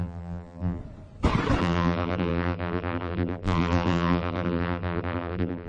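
Thunder: two loud, sudden claps about a second and a half and three seconds in, each trailing off in a long rumble.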